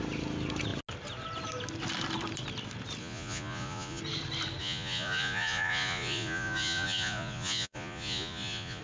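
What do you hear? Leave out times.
Chickens in the yard: hens clucking with short repeated notes, and a rooster crowing.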